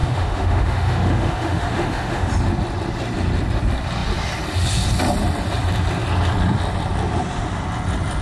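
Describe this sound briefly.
Wheeled excavator's diesel engine running steadily with a low rumble as it digs and dumps sand.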